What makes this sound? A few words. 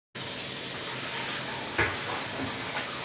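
water tap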